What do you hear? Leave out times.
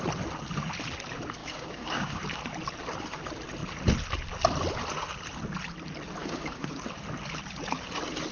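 Sea kayak paddled hard: a double-bladed paddle splashes into the water on each stroke, over a steady rush of water past the hull and spray off the bow.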